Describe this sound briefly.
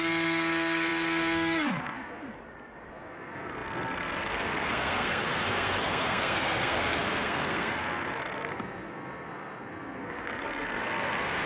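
Onboard sound of a Stryker F27C electric RC flying wing.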